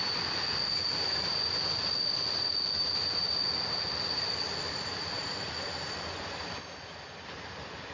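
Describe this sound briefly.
Freight train hauled by an Sr1 electric locomotive rolling past, its long string of covered Gbls/Gbln wagons clattering over the rails.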